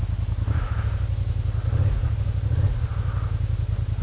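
Kymco AK550 maxi-scooter's parallel-twin engine running at low revs, a steady low, quickly pulsing rumble.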